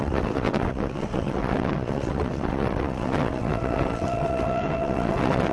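Narrow-gauge steam train carriage rumbling along the track. About three and a half seconds in, the steam locomotive's whistle sounds one long, steady note.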